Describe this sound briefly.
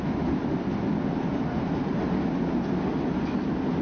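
CTA Blue Line rapid-transit train running at speed, heard from inside the passenger car: a loud, steady rumble of wheels and running gear.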